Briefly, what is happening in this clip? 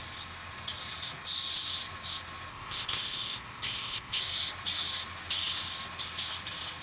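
Wood lathe motor running with a steady hum.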